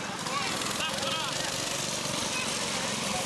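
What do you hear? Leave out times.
Small go-kart engines running as two karts race around a dirt track.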